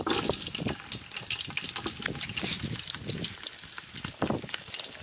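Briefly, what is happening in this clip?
Food frying in hot oil in a pan.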